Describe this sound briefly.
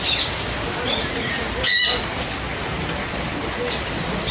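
Indian ringneck parakeets giving about ten short, loud, harsh squawks at irregular intervals.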